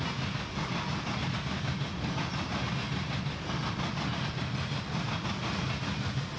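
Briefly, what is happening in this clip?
Coal hopper cars of a CSX freight train rolling past: a steady rumble with the clatter of steel wheels on the rails, even in level throughout.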